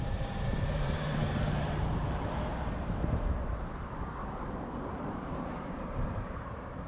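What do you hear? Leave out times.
Road traffic noise with a low rumble throughout.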